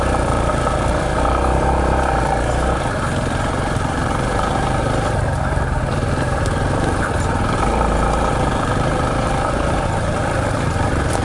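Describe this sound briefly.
Yamaha Serow 250's air-cooled single-cylinder four-stroke engine running at low speed over a rough forest trail, its note rising and falling with small blips of throttle.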